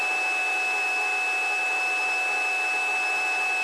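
Steady helicopter cabin noise in cruising flight, heard through the cockpit intercom: an even hiss with a steady high whine over it and almost no bass.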